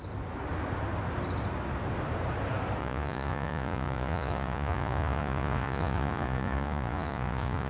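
Light aircraft engine idling steadily, a low hum that fades in at the start, with a faint high chirp repeating about once a second.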